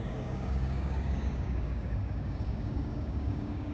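Road traffic noise: a steady low rumble of passing vehicles, with a faint steady hum joining in the second half.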